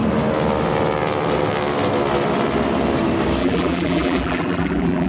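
Four North American T-6 Texans flying past in formation, their 600-horsepower Pratt & Whitney R-1340 radial engines and propellers making a loud, steady drone.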